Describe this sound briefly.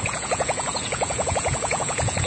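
Small spinning reel being cranked to retrieve a frog lure, its gears giving a fast, even ticking in runs.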